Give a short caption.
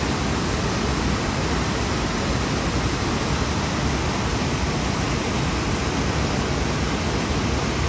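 Water rushing steadily over Brooks Falls and through the river below, a continuous even wash of white-water noise.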